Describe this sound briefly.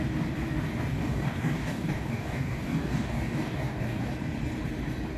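Freight cars of a mixed manifest train rolling past close by: a steady rumble and clatter of steel wheels on the rails.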